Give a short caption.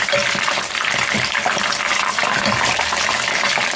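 Battered oysters deep-frying in a pot of hot oil: a steady, dense crackle and sizzle of many small pops, while a wire mesh skimmer stirs and turns them in the oil.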